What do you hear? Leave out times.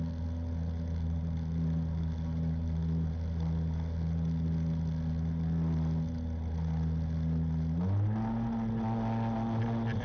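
Sea-Doo XP personal watercraft's two-stroke engine running at steady high throttle.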